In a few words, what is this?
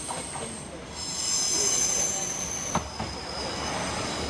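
train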